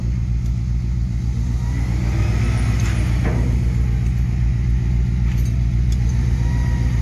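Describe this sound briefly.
Heavy machinery in a shipyard running with a steady, loud low engine drone.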